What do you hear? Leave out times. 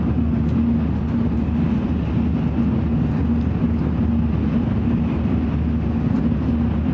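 Steady cabin noise of a Tokaido Shinkansen bullet train running at speed, heard inside the passenger car: an even rumble with a constant low hum.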